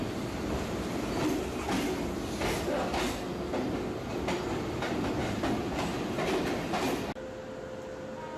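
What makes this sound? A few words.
train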